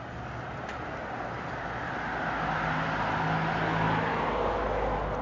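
A car driving past on the street, its tyre and engine noise swelling to a peak about three and a half seconds in and then fading away.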